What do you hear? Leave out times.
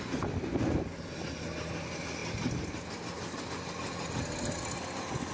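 Rice combine harvester running steadily as it harvests, a continuous engine drone.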